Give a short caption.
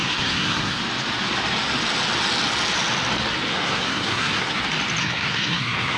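A model train running on a model railway layout, its motor and wheels on the track making a steady hissing rumble with a faint low hum.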